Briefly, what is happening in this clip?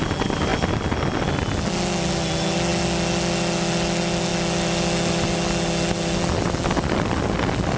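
Quadcopter drone's electric motors and propellers whirring, picked up by the camera on the drone itself. A steady rushing noise runs throughout.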